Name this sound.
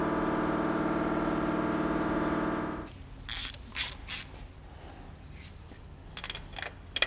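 machine hum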